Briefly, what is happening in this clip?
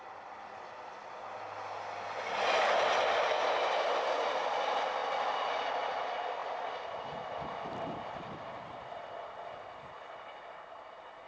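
Class 142 Pacer two-car diesel railbus running past on the main line.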